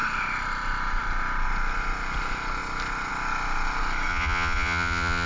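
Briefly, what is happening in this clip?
Indistinct voices from people on the boats over a steady hum and low rumbling water and wind noise at the waterline.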